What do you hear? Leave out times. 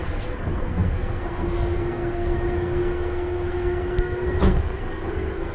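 Seibu 2000 series electric train heard from inside the passenger car while running: a steady low rumble of wheels on rail.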